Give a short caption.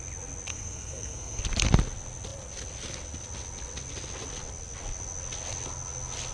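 Insects droning at one steady, high pitch.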